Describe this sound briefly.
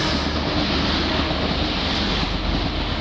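Grand Central diesel passenger train passing close by at speed.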